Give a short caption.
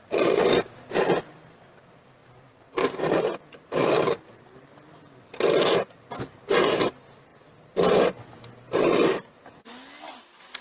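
Cleaning work on a small engine. First a steady scraping and scrubbing with scattered clicks, which cuts off suddenly.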